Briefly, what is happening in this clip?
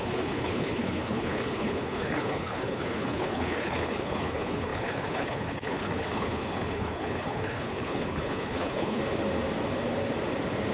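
Indian Railways passenger coaches rolling past a station platform: a steady, even rumble of wheels on rail.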